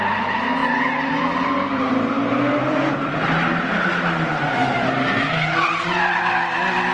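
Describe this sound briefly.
Nissan Silvia S14 and Nissan 350Z drift cars, their engines revving up and dropping back again and again as they slide, with tyres squealing and skidding throughout.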